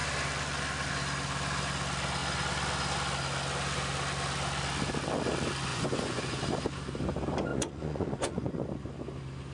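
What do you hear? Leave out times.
2009 Shelby GT500's supercharged 5.4-litre V8, fitted with a ported VMP Gen1 TVS supercharger, idling steadily.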